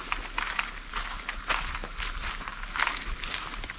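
Footsteps through woodland undergrowth at a slow, uneven pace, with short crackling strikes about once or twice a second, over a steady high-pitched drone.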